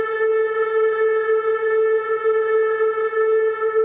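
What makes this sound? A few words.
drone tone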